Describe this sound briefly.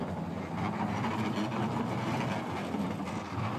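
A Sheffield Supertram light-rail tram passing close by on street-running rails, with a rumble of its wheels and running gear.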